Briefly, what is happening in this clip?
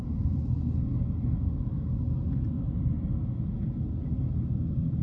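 Steady low rumble of a Boeing 737-800's CFM56 jet engines and rushing air, heard inside the cabin during the climb after takeoff.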